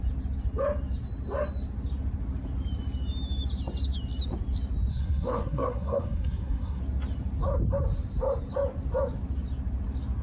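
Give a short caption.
A dog barking in short runs of two to four barks.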